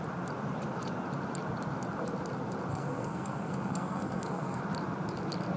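Light, irregular clicking of a fishing reel as line is wound in, over a steady low background rumble.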